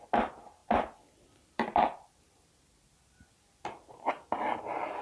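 Knife chopping red pepper on a plastic cutting board: four sharp knocks in the first two seconds, then a short rustle near the end as the chopped pepper goes into a bowl of shredded lettuce.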